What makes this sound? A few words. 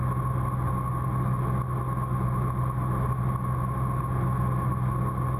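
airplane engine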